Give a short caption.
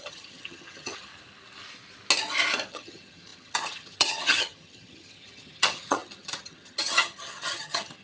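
Metal spatula scraping and stirring cubed papaya and potato with spice paste around a metal kadai, in about a dozen irregular strokes, with low sizzling between them as the vegetables braise in the oil and spices.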